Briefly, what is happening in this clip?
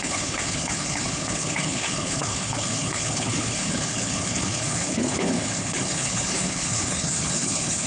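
Onion, mint and coriander masala sizzling in a pot on low heat, with many small crackling pops.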